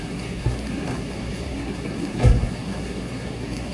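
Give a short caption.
Steady low hum of an idling engine.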